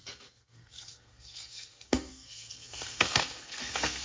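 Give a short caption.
Dry, powdery soap blocks being crushed and crumbled in the hands: irregular crunching and crackling, with a few sharp cracks as pieces break and a soft patter of falling powder.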